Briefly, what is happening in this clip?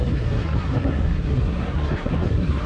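Steady wind buffeting the microphone, with water rushing along the hull of a small wooden sailing dinghy under way.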